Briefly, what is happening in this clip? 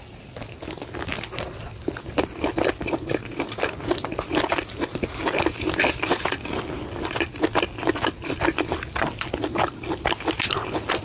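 Close-miked chewing of a bagel sandwich: bites and moist, crunchy chewing in dense runs.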